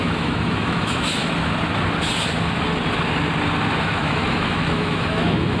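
Coach bus diesel engine running steadily as the bus creeps forward onto a ferry ramp, with two short hisses of air about a half and one and a half seconds in.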